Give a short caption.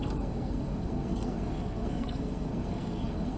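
Steady low running hum of a car, heard from inside the cabin, with a few faint small clicks.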